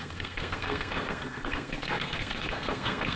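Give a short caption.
Typewriter keys clattering in a rapid, continuous stream of keystrokes.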